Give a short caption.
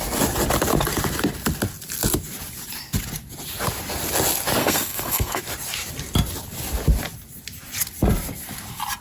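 Handling noises: irregular taps, clicks and knocks as a pistol and loose items are set into and shifted about the foam of a plastic hard case, with a few short pauses.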